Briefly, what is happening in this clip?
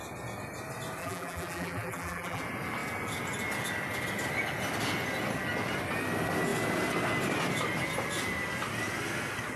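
Natural-gas Waste Management front-loader garbage truck driving past close by.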